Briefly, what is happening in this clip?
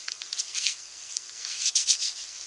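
Stiff cardstock pages and flaps of a handmade paper scrapbook folio being turned and folded by hand.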